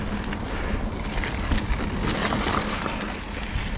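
Sonder Evol GX mountain bike rolling along a dirt trail: steady tyre rumble and noise with a few sharp clicks and rattles from the bike.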